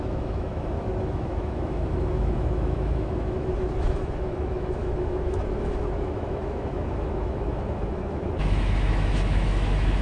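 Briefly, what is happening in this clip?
Steady engine and road drone inside a semi-truck cab at highway speed.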